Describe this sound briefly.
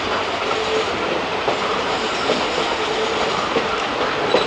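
Passenger train running, heard from an open coach door: a steady rush of wheels on rail.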